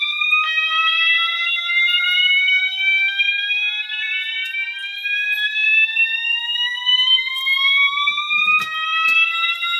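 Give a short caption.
Fire alarm signals sounding in alarm, loud.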